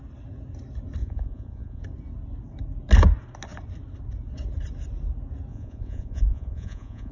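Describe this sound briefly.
Plastic recoil starter housing and rope pulley of a Stihl trimmer handled and turned by hand, giving irregular clicks, knocks and scrapes.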